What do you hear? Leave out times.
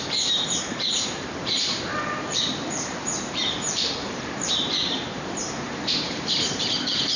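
Indian silverbills (white-throated munias) chirping: quick, high, short twittering notes that come almost without a break and often overlap, as from several birds at once.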